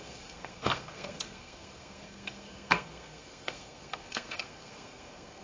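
Metal clicks and clacks from a reloading press as a bullet is seated in a pistol case by the seating die: a sharp clack about a second in, a louder one about three seconds in, then a few lighter ticks.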